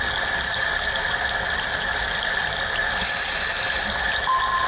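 Steady watery rushing noise, like an underwater ambience bed, with faint steady tones over it; a new higher tone comes in near the end.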